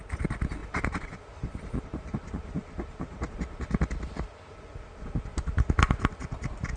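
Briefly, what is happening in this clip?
Pressed eyeshadow being scraped and crumbled out of a plastic palette's pans with a plastic stick.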